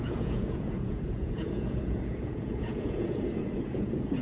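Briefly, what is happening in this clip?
Double-stack intermodal freight train rolling past close by: a loud, steady rumble of wheels on rail with scattered clicks and a thin, faint squeal.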